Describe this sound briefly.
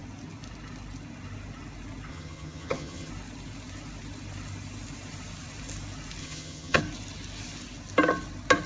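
Finely chopped red onion frying in a little oil in a nonstick pan, a steady sizzle of onions just beginning to soften.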